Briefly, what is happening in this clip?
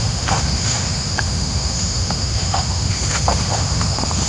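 Steady high-pitched insect chorus, two unbroken high tones, over a low rumble, with faint scattered clicks and rustles.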